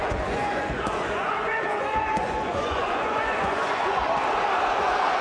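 Boxing arena crowd noise with scattered shouts, broken by several sharp thuds of punches landing on gloves and body.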